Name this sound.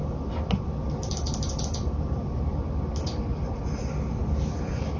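stylus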